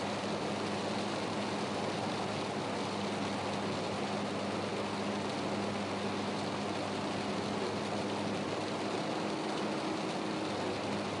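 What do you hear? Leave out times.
Car driving at expressway speed through heavy rain, heard from inside the cabin: a steady hiss of rain and tyres on the flooded road over a low, even engine hum.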